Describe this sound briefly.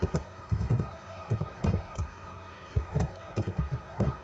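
Typing on a computer keyboard: an irregular run of quick key clicks.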